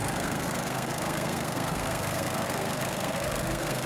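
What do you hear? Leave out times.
A walk-behind sickle bar grass mower's 7 hp engine runs steadily while the mower cuts tall grass.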